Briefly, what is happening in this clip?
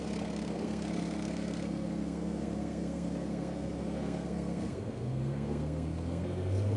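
Cummins ISL diesel engine of a 2002 New Flyer D40i Invero transit bus idling steadily.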